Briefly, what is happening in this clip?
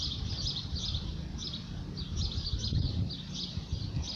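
A small songbird chirping over and over in quick short notes, with low rumbling and a few bumps on the microphone beneath it.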